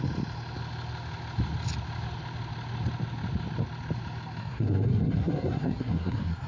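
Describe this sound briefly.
Diesel engines of a sugarcane-loaded Tata truck and a backhoe loader running steadily while the backhoe's bucket pushes the truck across the soft field, with scattered knocks.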